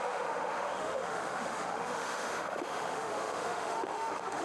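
A structure fire burning inside a house makes a steady rushing noise, scattered with sharp crackles and clicks. A short steady beep sounds about three and a half seconds in.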